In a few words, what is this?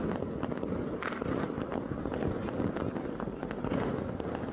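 firecrackers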